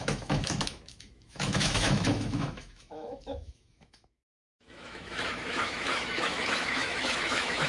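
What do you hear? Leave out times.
A chicken's calls and movements in short, irregular bursts. After a brief break, a steady, even rattling hiss, which fits a ball rolling round inside a blue plastic ring cat toy.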